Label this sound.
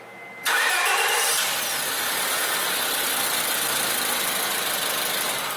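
car engine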